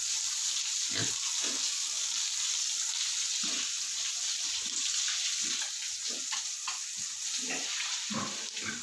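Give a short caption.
Water from a hose spraying onto a wet concrete pig-pen floor, a steady hiss throughout, with pigs grunting now and then.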